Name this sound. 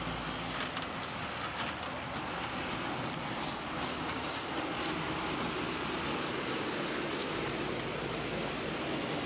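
tractor engine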